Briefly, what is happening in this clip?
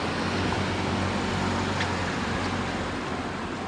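Steady street traffic noise.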